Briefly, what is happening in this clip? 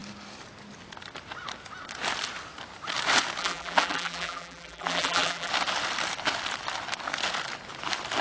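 Dry fallen leaves crunching and rustling underfoot while a pack is handled, in irregular bursts.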